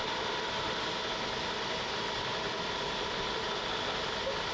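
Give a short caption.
Acer 3VKH CNC vertical knee mill running: a steady mechanical hum with an even, high whine.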